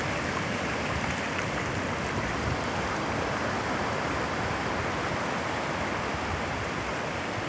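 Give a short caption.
Ocean surf breaking and washing up a flat sandy beach: a steady rush of white water that swells and eases only slightly.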